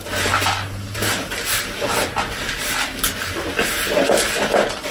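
Hand utensil stirring grated carrot, cheese, oats and egg in a plastic mixing bowl: soft scraping, with a few light clicks against the bowl about four seconds in.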